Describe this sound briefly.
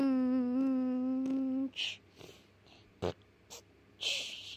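A voice humming two long, steady held notes, with short breathy hisses and small clicks between them.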